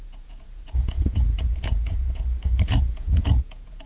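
Lead screw of a Mate DynoGrip self-centering vise being turned counterclockwise with a 12 mm speed wrench, backing the jaws off their calibration pins. It gives a faint low rumble with many light clicks, starting about a second in and stopping about a second before the end.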